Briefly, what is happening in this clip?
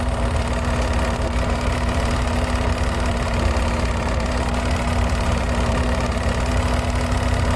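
A steady droning hum over a low rumble and hiss, unchanging throughout.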